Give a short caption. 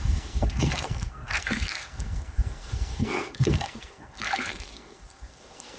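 Rowboat being rowed.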